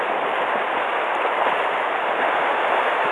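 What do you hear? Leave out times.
Sea water washing against a rocky shore, a steady even rush with no break.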